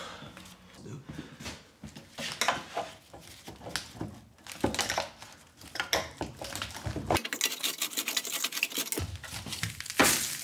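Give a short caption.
Telescoping sheet-steel way cover sections from a Haas VF mill scraping and clattering as they are worked apart by hand, with packed metal chips grinding in the joints.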